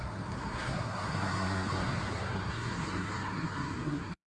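City bus engine running as the bus drives past, over street traffic noise, a little louder about two seconds in; the sound cuts off abruptly near the end.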